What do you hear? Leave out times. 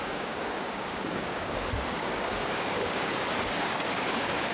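A small waterfall: water rushing steadily over rock slabs and down a rocky channel into a pool.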